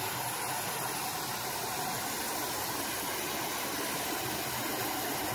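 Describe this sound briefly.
Garden hose spray nozzle on its mist setting, spraying fine water onto a painted car panel: a steady hiss.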